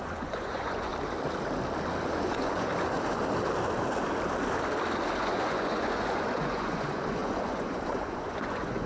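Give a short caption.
Sea waves washing against breakwater rocks.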